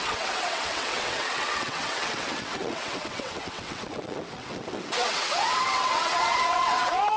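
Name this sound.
waterfall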